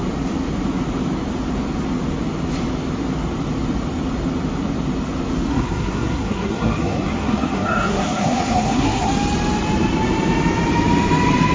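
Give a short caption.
A pair of coupled ED78 electric multiple units pulling away from a station.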